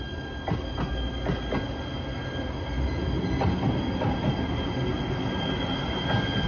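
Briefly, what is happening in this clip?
Los Angeles Metro light rail train running through a station, with steady high-pitched tones from the train throughout.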